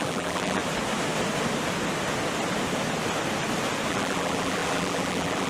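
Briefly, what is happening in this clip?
Small waterfall cascading over rock ledges into a stream: a steady, unbroken rush of falling water.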